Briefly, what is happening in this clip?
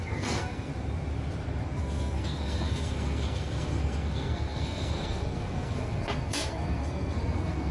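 Moscow metro 81-775/776/777 train: the door-closing warning beeps end, the doors shut with a couple of sharp clicks, and the train pulls away. Its traction inverter whine rises steadily in pitch over the wheel and carriage rumble, which grows louder as it speeds up.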